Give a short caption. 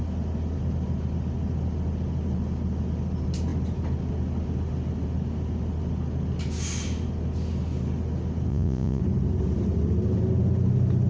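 New Flyer XN40 natural-gas transit bus heard from on board, its engine running with a steady low drone.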